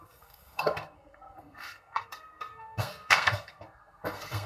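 Steel ladle stirring ice cubes in plum sharbat in a plastic bowl, with scattered clinks and knocks of ice and ladle against the bowl and a louder rattle about three seconds in.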